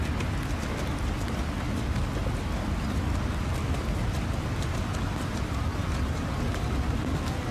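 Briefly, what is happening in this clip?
Steady rain falling, an even continuous hiss with a low rumble underneath.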